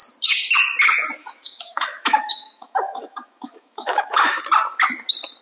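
Red plastic plates clattering and clicking as they are set down one after another on a tiled floor, with a few short high squeaks from baby monkeys.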